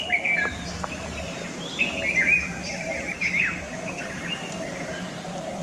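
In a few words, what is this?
bulbul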